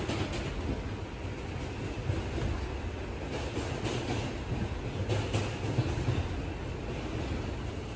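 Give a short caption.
R142 subway car heard from inside while running along the track: a steady rumble of wheels on rail with scattered clicks over the rail joints.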